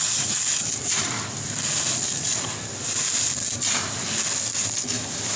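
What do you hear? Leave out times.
Dry lumps of brown dirt crushed and crumbled by hand onto a tiled floor: gritty crunching with sharp crackles and the patter of falling grit.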